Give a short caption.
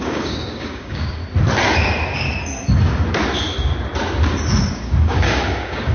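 Squash rally.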